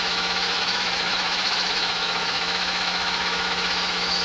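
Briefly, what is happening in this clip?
Super 8 film projector running with a steady motor hum and whir, unchanged throughout.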